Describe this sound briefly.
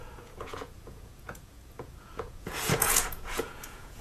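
Leatherman knife blade scraping and slicing through the tape on a cardboard box, with small handling clicks.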